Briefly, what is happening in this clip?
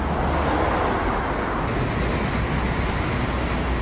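Steady outdoor traffic noise from a city street, an even rush of passing vehicles with no single event standing out.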